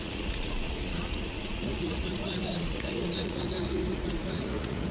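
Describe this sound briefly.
Wind rushing over the camera microphone of a moving mountain bike, a steady loud rumble.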